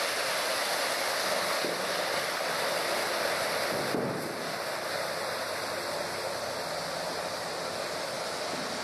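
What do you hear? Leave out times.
Model trains running on the layout's track: a steady rushing whirr and rumble of wheels and motors, with a few faint clicks.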